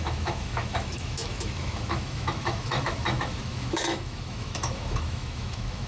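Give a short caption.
Irregular metallic clicks and knocks of a steel chuck key and jaws on a lathe chuck as a workpiece is turned and clamped by hand.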